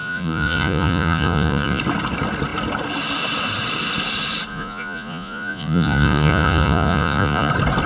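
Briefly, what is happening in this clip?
Scuba diver breathing through a regulator underwater.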